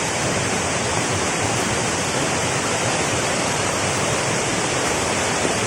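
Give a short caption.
Steady rush of water from a waterfall and its stream, an even hiss with no breaks.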